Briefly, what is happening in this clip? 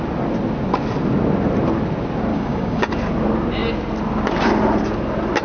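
Tennis ball being struck by racquets in a groundstroke rally inside an inflated tennis dome.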